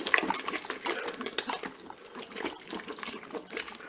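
Wooden spatula stirring thick beef and tomato stew in a Cookeo multicooker's pot: a run of irregular wet squelches and scrapes.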